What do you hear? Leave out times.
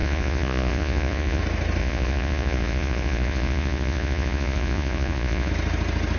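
Diesel engine of a JCB lifting machine idling steadily.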